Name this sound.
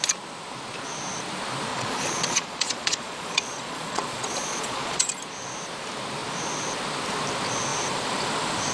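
fire starting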